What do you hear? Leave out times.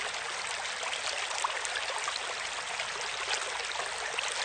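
A mountain creek flowing: a steady rush of water, flecked throughout with many small splashes and trickles.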